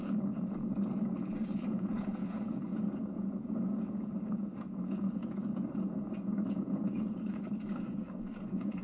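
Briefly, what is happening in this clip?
Small oyster boat's outboard motor running steadily, with scattered knocks and scrapes as oyster tongs are worked and shells clatter in the boat.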